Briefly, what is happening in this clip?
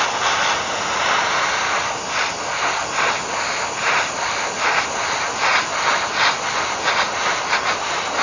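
AK Interactive Basic Line 0.3 mm airbrush spraying paint.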